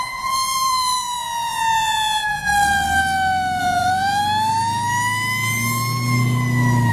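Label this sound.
siren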